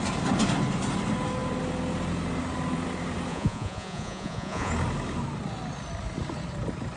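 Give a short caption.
JCB 3DX backhoe loader's diesel engine running as the machine drives and turns on dirt.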